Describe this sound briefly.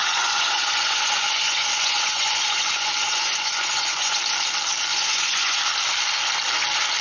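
Marinated chicken legs shallow-frying in hot oil in a pan.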